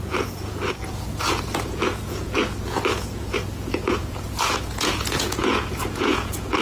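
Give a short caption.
Close-up chewing of mouthfuls of compacted cornstarch.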